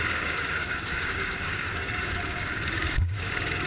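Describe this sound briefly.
Kart engine running hard under the seat, its pitch rising and falling as the throttle is worked through the corners, over a steady rushing noise. A single sharp knock comes late on.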